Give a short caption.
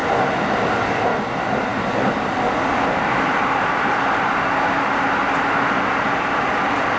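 Tsukuba Express electric train running at speed, heard from inside its rear cab: steady wheel-on-rail running noise with a held hum of several tones.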